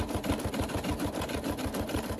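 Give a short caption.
Brother SE625 embroidery machine stitching a design: a fast, even rhythm of needle strokes over the machine's motor hum.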